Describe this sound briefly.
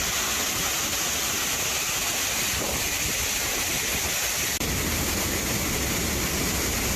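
Large waterfall rushing steadily, heard close up in its spray zone.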